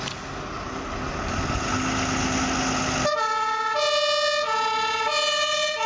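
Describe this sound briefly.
Fire engine (tankautospuit) on a priority run.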